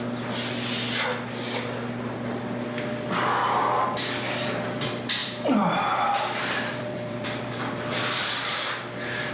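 A man breathing hard through the mouth while doing dumbbell goblet squats, a forceful exhale every second or two, with a short voiced grunt about five and a half seconds in. A steady low hum runs underneath.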